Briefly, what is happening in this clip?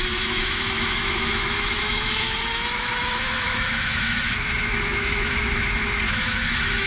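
Steady rush of wind on the head-mounted camera's microphone during a wingsuit flight.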